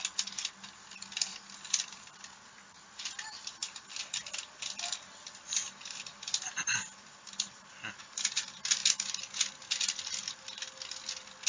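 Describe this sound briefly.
Shinkansen cabin sound as the train moves along a station platform.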